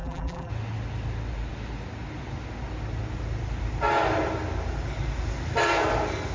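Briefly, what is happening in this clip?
Metro-North train horns.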